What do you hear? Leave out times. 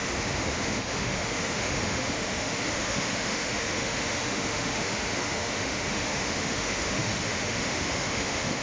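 Muddy floodwater rushing in a torrent past concrete channel walls: a steady, dense rushing noise with no breaks.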